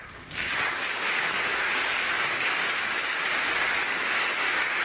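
Audience applauding, coming in at once and swelling to full strength within the first second, then holding steady.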